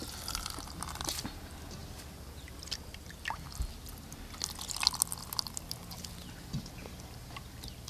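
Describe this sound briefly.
Coconut milk pouring and dripping into a plastic strainer as handfuls of wet grated coconut are squeezed by hand.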